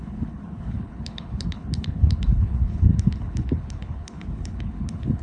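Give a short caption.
Buttons on a handheld prototype remote control clicking as they are pressed again and again.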